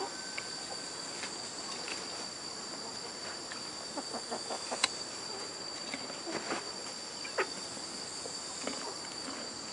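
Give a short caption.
Chickens clucking over a steady high-pitched insect drone.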